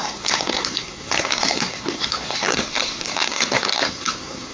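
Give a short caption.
Clear plastic wrapping crinkling and crackling in irregular clusters as it is handled and worked off a new wristwatch.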